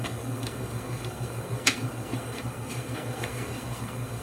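Light clicks and ticks of a plastic cassette shell as its two halves are pressed back together by hand, with one sharper click about one and a half seconds in. A steady low hum runs underneath.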